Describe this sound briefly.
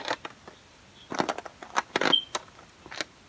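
Irregular light clicks and short rustles of handling.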